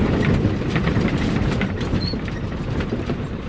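Mazda T3500 truck's engine running, heard from inside the cab, with a steady low rumble and many small rattles and clicks, and one sharper click about three and a half seconds in.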